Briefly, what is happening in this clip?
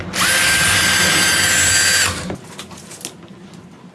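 Cordless drill's RS550 21V brushed motor test-running on its opened battery pack: several short runs, each whining up in pitch as it comes up to speed.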